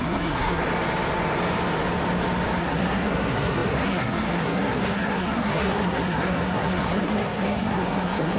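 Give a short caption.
Scania DSC9 9-litre six-cylinder turbo diesel of a Scania L94IB bus, heard from inside the cabin, driving the bus through a ZF five-speed automatic gearbox.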